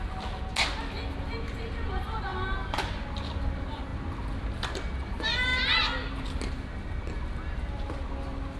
青年公園, Wanhua Dist., Taipei City - in the Baseball field
in the Park, Primary school students are practicing softball, traffic sound
Taipei City, Taiwan, 28 April 2017, 15:57